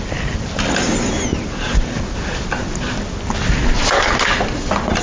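Hex key turning a bolt into an e-bike mid-drive motor mount: scattered small metallic clicks and scrapes with hand handling, a few louder ones about four seconds in.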